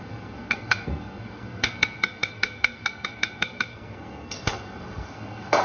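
A metal kitchen utensil clinking against a metal pan: two ringing clinks, then a quick even run of about ten clinks, some five a second, lasting two seconds. Two short rustling or scraping noises follow near the end.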